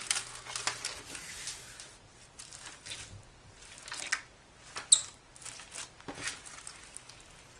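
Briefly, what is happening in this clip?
Slime mixed with sequins, beads and glitter being kneaded and stretched by hand.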